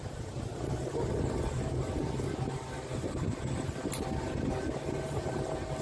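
Wire cage trap rattling with small metal clicks as a carabiner is clipped onto its door handle, with one sharp click about four seconds in, over a steady low rumble.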